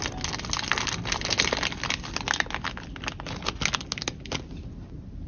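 Thin plastic bag crinkling and crackling as it is handled, a dense run of small crackles that thins out near the end.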